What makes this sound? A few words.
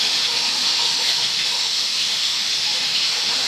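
boiling pot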